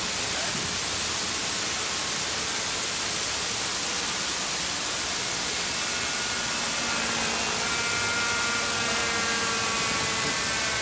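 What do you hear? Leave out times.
Steady hiss with the faint, distant whine of a GMP King Cobra radio-controlled model helicopter's engine flying overhead, coming and going in two stretches.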